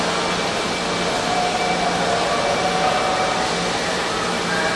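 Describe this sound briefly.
Busy fish market hall ambience: a steady wash of machinery noise and the murmur of distant voices, with a low hum that comes and goes.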